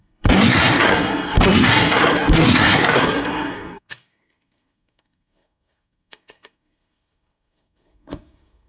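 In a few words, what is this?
gunshot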